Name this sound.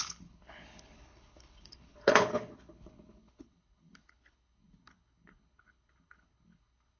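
ratchet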